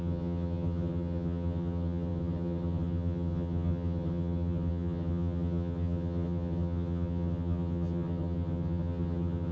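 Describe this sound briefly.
Cabin noise of an Airbus A320-family airliner climbing after takeoff: the steady, deep noise of its jet engines and the air rushing past, with a couple of faint steady tones over it.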